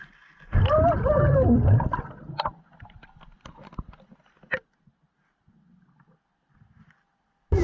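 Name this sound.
bubbles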